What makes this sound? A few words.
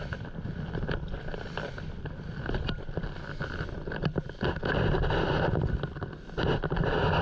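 paddle strokes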